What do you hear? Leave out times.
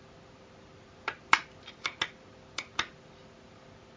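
Sharp plastic clicks from the Kärcher WV 2 window vac's suction nozzle as it is handled and taken apart, about nine in irregular groups.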